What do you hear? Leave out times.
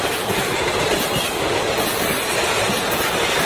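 Container freight train passing close by, its wagon wheels running on the rails with a steady loud rolling noise and a repeated clatter as they cross rail joints.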